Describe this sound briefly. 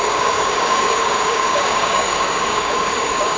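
Locomotive-hauled passenger train running along the station tracks: a steady rolling noise of wheels on rails with a constant whine.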